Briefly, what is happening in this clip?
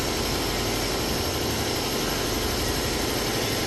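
Steady mechanical hum and hiss of running background machinery.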